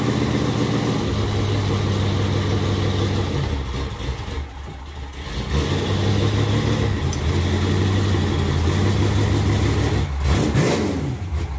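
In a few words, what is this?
car engine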